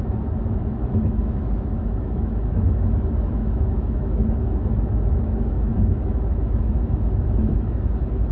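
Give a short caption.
Car driving on a motorway: a steady low rumble of road and engine noise, with a few short low thumps.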